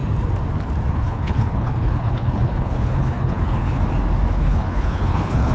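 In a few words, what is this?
traffic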